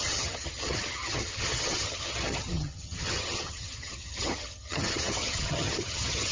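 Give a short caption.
Dry hay rustling as handfuls are pulled off a bale by hand, uneven with a few brief pauses.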